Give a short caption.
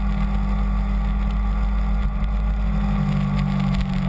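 Kawasaki Ninja 250 parallel-twin engine under way.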